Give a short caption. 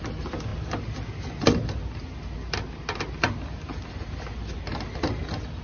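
Irregular small clicks and taps of a screwdriver and fingers on a heat pump pool heater's control board as it is unscrewed and handled for replacement.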